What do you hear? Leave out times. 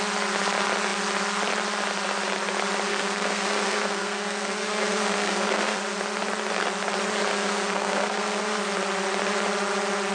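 DJI Mavic 2 Pro quadcopter's motors and propellers humming steadily in flight, heard from right on top of the drone, with a hiss of rushing air.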